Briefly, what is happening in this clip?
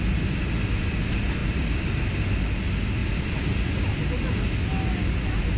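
Steady cabin noise inside an Airbus A320-family jet airliner on descent: a deep, even rush of engines and airflow with a faint high whine riding on top.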